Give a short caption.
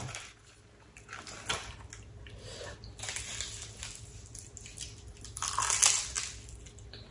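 Soft chewing and biting with small mouth clicks.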